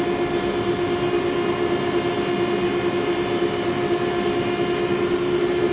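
Steady electrical hum from a powered-up CNC lathe and its Heidenhain control, with one strong constant tone and fainter higher tones above it. One of the fainter tones drops out about five seconds in.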